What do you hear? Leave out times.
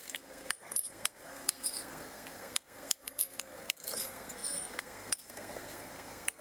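Steel parts clinking and clattering against each other in metalworking, with many sharp metallic ticks.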